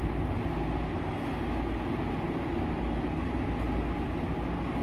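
A steady mechanical hum and whoosh, like a running fan or air cooler, unchanging throughout.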